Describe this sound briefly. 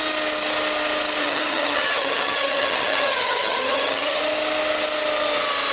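Homemade router-lathe copier at work.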